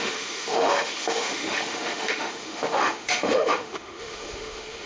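Metal spatula stirring onion-tomato masala in an aluminium pressure cooker, scraping the pot in several irregular strokes over a frying sizzle; the masala has just had a little water added so it won't stick. It goes quieter near the end.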